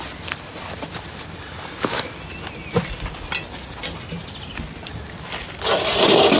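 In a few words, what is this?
Dutch oven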